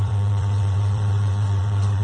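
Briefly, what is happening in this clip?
Loud, steady electrical mains hum, a low buzz with fainter higher overtones.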